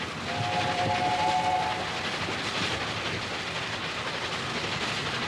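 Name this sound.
steam locomotive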